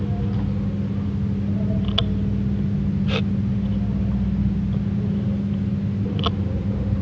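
Steady low hum, with a few sharp clicks, the loudest about one and a half seconds in.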